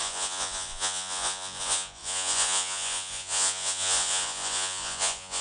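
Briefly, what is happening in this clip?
Aluminium foil crinkling and crackling as it is pressed and folded down around the edges of a baking tray to seal it.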